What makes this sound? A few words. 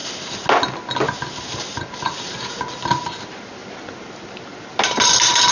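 tool handling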